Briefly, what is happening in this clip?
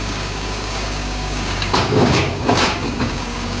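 Excavator bucket breaking up a concrete water tank.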